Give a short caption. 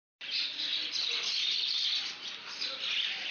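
A flock of birds chirping without pause, many high-pitched calls overlapping.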